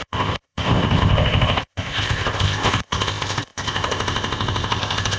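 A small engine running at a fast, steady beat, like a motorcycle idling close by. The sound cuts out briefly about five times.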